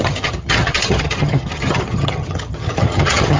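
Rustling and crinkling of crafting materials being handled and searched through, with a few light taps.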